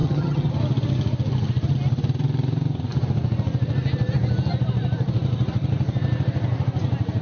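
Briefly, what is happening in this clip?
Motorcycle engine running steadily at low revs close by, a continuous low drone, with crowd voices over it.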